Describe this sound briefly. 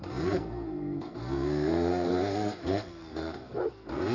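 A dog barking repeatedly in bursts, the loudest sound here, over the two-stroke engine of a 1986 Honda ATC250R three-wheeler revving up and down as it is ridden.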